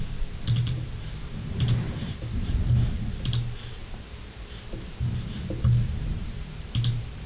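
A few faint, scattered computer mouse clicks over near-silent room tone.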